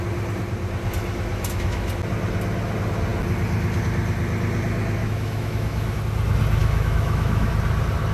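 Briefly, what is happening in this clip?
Fishing boat's engine running steadily with an even low throb.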